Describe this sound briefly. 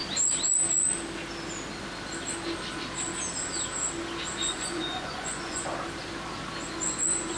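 Early-morning meadow wildlife: repeated high-pitched chirps and trills, loudest in three short bursts.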